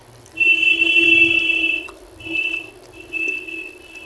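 A high-pitched, whistle-like steady tone sounds three times: one long note of about a second and a half, then two shorter ones.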